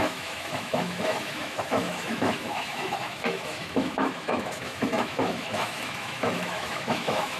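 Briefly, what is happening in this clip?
Wooden spatula scraping and knocking against a nonstick kadai as a poppy-seed paste is stir-fried in oil.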